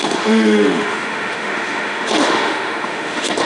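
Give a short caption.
A long tennis rally on grass.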